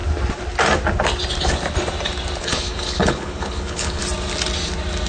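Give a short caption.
Unboxing handling sounds.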